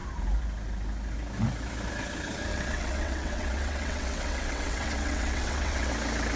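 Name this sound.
diesel engine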